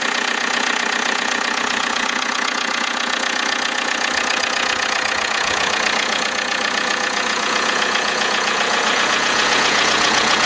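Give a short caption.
Opel Zafira's 1.9 CDTi 8-valve four-cylinder diesel (Z19DT) idling steadily while still cold, shortly after a cold start at −6 °C.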